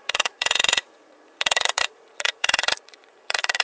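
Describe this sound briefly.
Bench chisel paring walnut.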